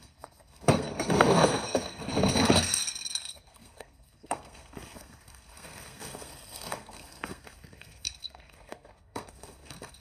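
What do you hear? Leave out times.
Metal motorcycle brake shoes clattering as a plastic crate of them is tipped out onto the floor.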